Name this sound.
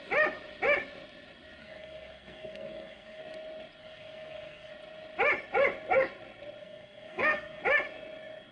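dog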